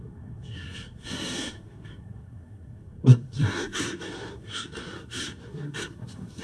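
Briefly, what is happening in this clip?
A man's labored breathing during a drug overdose.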